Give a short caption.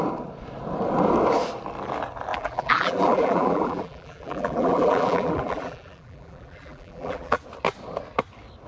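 Skateboard wheels rolling over the asphalt of a pump track, a loud continuous rolling noise that rises and falls in loudness as the rider pumps through the rollers and berms.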